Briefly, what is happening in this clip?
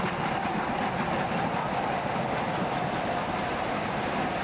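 A pair of R class steam locomotives and their carriages rolling past, coasting downhill rather than working hard.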